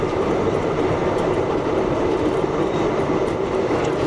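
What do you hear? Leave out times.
Passenger express train running at speed, heard from aboard a coach: the wheels run on the rails in a steady, loud rumble with no letup.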